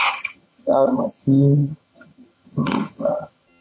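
A few short voice sounds heard through a video call: a brief breathy burst at the start, then three or four short voiced exclamations about a second apart, each cut off into dead silence by the call's audio.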